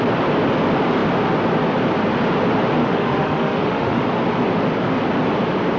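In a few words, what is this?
waterfall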